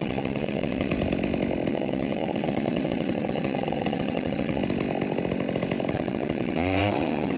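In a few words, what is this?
chainsaw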